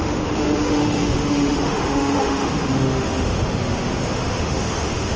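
Steady low traffic rumble, with a faint engine hum that fades after about three seconds.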